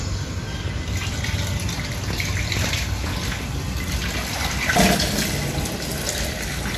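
Steady outdoor background noise with a few short bird calls, one about four and a half seconds in and another near the end.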